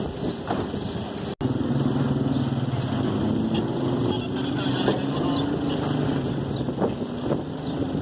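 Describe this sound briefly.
A vehicle engine running steadily, with voices around it.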